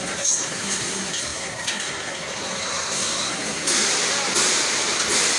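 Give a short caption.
Electric bakery dough-sheeting machine with its conveyor belt running at a steady hum while dough is fed through.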